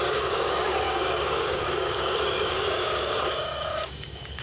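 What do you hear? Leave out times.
Electric motors and gearboxes of scale RC crawler trucks whining as the trucks climb over dirt and leaf litter.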